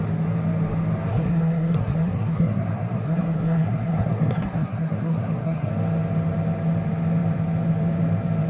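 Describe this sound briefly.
John Deere tractor's engine running steadily, heard from inside the cab.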